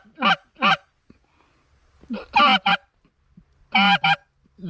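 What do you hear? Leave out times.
Canada goose honking: loud, short honks and clucks in quick runs of two to four, with short pauses between the runs.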